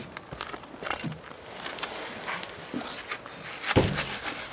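A shovel blade jabbing and scraping, a few separate strikes with the loudest about four seconds in.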